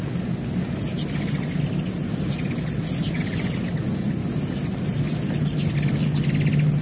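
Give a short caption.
Steady high-pitched insect chorus, crickets, running without a break. Over it come several short bursts of rapid high chittering, the chip calls of ruby-throated hummingbirds squabbling around the feeder.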